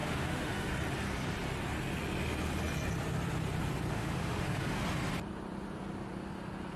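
Steady rumble and hiss of jet airliners taxiing, mixed with traffic noise; it drops suddenly to a quieter rumble about five seconds in.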